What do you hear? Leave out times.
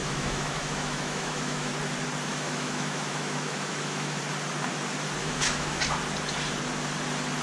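Steady hum and hiss of aquarium pumps and circulating water, with a few low steady tones in the hum.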